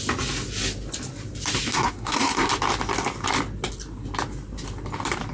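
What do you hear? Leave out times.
Plastic snack bag of Mr. Chips crinkling as a hand reaches in, mixed with crisp crunching of chips being eaten.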